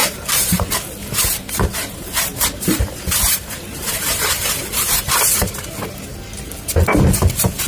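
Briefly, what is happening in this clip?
Hand kneading flour and hot water into pizza dough in a large steel bowl: a soft, uneven rubbing of dough with a few light knocks against the metal.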